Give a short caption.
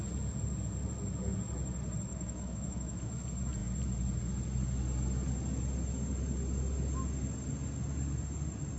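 Steady low rumble of an engine running, with a thin steady high whine above it.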